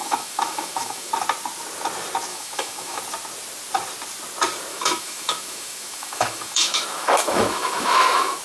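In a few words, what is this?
ratchet screwdriver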